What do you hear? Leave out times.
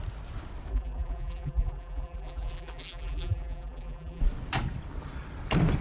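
Hands rummaging through a backpack for a set of keys, with keys jingling and small items clicking.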